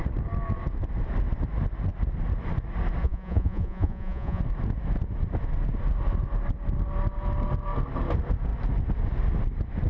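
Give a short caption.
Car in motion heard from inside the cabin: steady low road and wind rumble.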